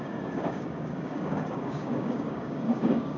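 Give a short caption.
Limited express train running, heard from inside the carriage: a steady rumble of wheels on rails.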